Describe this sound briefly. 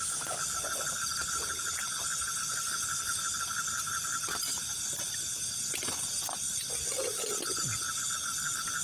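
Night insect chorus: a steady pulsing trill with a high hiss above it.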